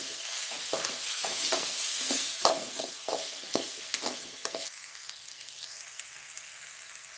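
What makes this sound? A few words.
frying onions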